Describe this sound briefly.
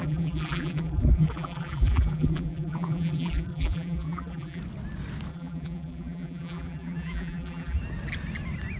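Wind rumbling on the microphone, with scattered calls of coastal birds above it.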